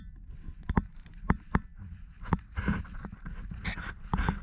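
Footsteps walking over dry field grass, with irregular knocks roughly once or twice a second and short rustles near the middle, over a low rumble of handling noise.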